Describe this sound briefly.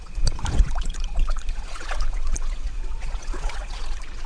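Lake water splashing and sloshing in irregular bursts as cans of beer are pulled out of the water at the shore, over a constant low rumble.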